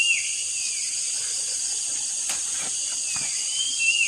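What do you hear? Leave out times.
Steady high-pitched insect chorus of crickets or cicadas.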